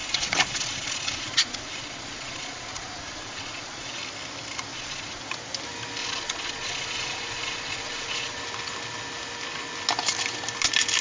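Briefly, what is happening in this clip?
A ballpoint pen drawing on paper over a wooden table: scattered light clicks and taps.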